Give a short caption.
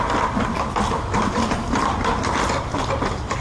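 A stringer of white bass lowered into a plastic bucket.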